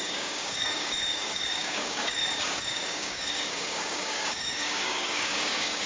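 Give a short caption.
Braher table band saw running and cutting fish. High-pitched squealing tones from the blade come and go over a steady running noise, with a few louder swells.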